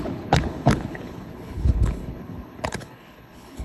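Handling noise from a phone camera on a broken tripod: a sharp knock at the start, then a few clicks and knocks, with a dull thump about two seconds in.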